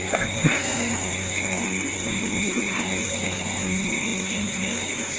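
Steady night chorus of crickets, a continuous high chirring, with a faint low hum underneath.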